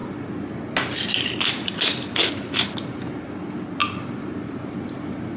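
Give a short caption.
Wooden spoon clinking and knocking against a glass bowl while stirring a gochujang sauce.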